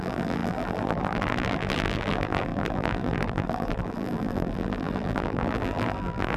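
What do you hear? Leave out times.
B&M floorless roller coaster (Batman: The Dark Knight) train running through its course: heavy wind rush on the rider-held camera's microphone over the rumble of the train on the track.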